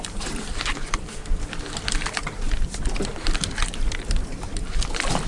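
Wind buffeting the microphone on an open boat, a heavy uneven rumble, with scattered sharp clicks and taps throughout.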